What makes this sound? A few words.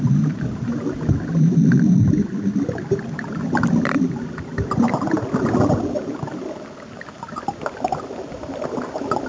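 underwater water noise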